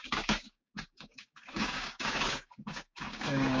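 Paper wrapping being torn and pulled off a large cardboard shoe box, crackling and ripping in several bursts with a few sharp clicks, the longest rip about halfway in.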